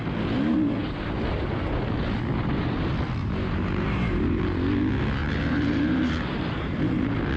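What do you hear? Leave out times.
Motocross dirt bike engine heard from on board while riding, revving up and falling back again and again as the throttle is opened and closed through the gears.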